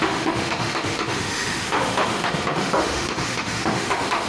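An irregular series of light knocks and taps of a hand on a Daihatsu Cuore's steel body panel, a few with a brief ring. The panel is being checked for body filler under the paint, and the owner finds it plain with no putty.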